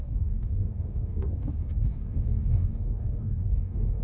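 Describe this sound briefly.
Audi car driving, heard from inside the cabin: a steady low rumble of engine and road noise.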